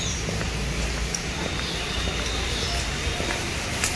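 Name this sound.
footsteps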